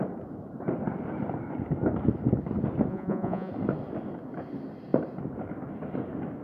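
Many fireworks and firecrackers going off at once: a dense, irregular crackle of overlapping bangs and pops, with one sharper bang about four and a half seconds in.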